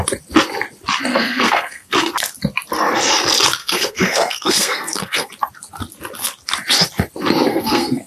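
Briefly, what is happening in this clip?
Close-miked eating: irregular biting and chewing with wet mouth clicks.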